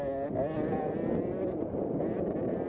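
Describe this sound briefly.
KTM SX50's 50cc two-stroke single-cylinder engine racing close up, its pitch rising and falling repeatedly as the throttle is worked, with wind rushing over the microphone.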